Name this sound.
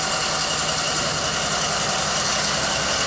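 train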